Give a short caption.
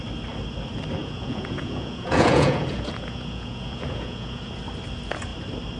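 Crickets chirping steadily in a high, even chorus.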